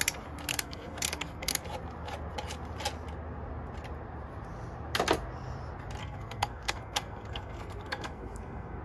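Screwdriver clicking as it loosens a T25 Torx screw on the plastic intake tubing of a BMW N55 engine. Several sharp clicks a second at first, then sparser ones, with one louder click about five seconds in.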